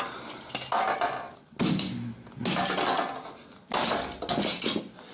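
Sheet-metal casing and plastic parts of a broken disc player clanking and crunching as it is wrenched apart: a handful of sharp metallic clanks about a second apart, each ringing briefly.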